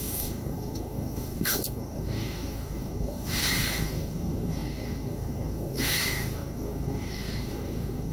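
A man taking deep, repeated breaths through a metered-dose inhaler held to his mouth, one breath about every two and a half seconds: the tidal-breathing technique for young children who cannot hold their breath. Two quick clicks come about one and a half seconds in.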